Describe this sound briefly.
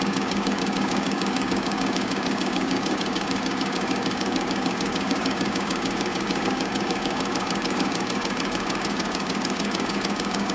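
Small metal lathe running steadily, a constant hum with a fast, even flutter.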